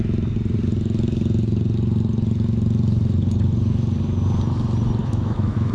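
A motor vehicle engine running with a steady low hum, holding the same pitch throughout.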